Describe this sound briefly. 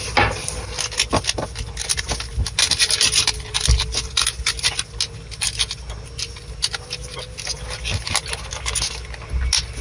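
Plastic parts of a 1/24 scale Tamiya GMA T.50 model kit being handled with gloved hands: light, scattered clicks, taps and rustles.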